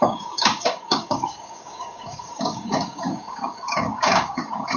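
A screwdriver working screws and knocking against the sheet-metal frame of a Toshiba e-Studio photocopier: irregular small clicks and taps, a few a second, over a faint steady tone.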